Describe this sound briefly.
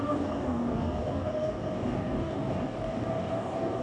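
Meitetsu 3500 series electric train pulling away and accelerating: its VVVF inverter traction drive whines in steady tones that slowly rise in pitch.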